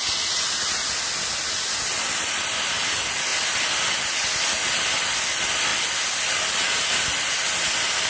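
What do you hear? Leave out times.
Electric angle grinder with a sanding disc running against a knife handle as it is shaped: a steady high motor whine over a continuous hiss of abrasion, the grinding wavering slightly as the disc is worked along the handle.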